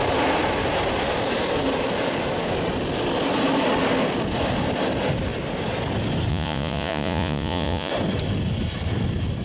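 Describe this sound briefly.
Freight train passing at speed close by.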